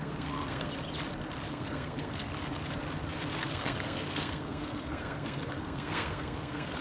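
Steady hum of a swarm of wild honeybees massed on an open comb on a tree trunk, with wind on the microphone and a few brief rustles as the comb is cut.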